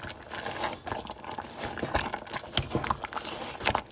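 Wire potato masher working through boiled potatoes and cream in a stainless steel pot: a quick, irregular run of soft thumps and clicks, several a second.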